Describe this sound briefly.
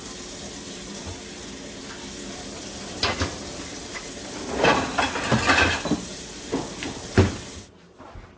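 Dishes and cups clinking and clattering as they are loaded into a dishwasher's wire racks, in irregular bursts over a steady hum.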